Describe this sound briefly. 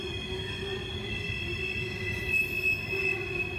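Empty coal hopper cars rolling by on a sharp curve, their wheel flanges squealing against the rail in several high, sustained tones that drift slowly in pitch, over a steady low rumble of wheels on track.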